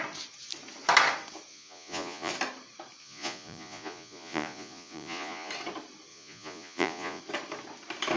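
Irregular knocks and clatter of wooden prosphora seals and dough being handled in a plastic box and set on a metal baking tray, the loudest knock near the end.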